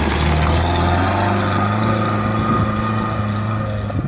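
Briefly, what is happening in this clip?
Toyota Hilux pickup's engine revving as it drives past close by and pulls away uphill. The revs rise and fall several times as it passes.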